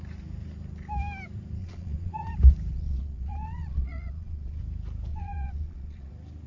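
Baby macaque crying in about five short, high-pitched calls, each rising then falling in pitch: a distress cry for its mother. One loud thump partway through.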